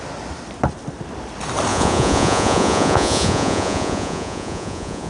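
Sea surf washing up the beach, a wave's wash swelling and easing over a few seconds. A couple of sharp knocks come about a second in and about three seconds in.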